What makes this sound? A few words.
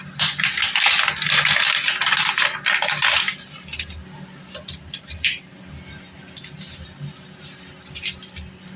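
plastic packet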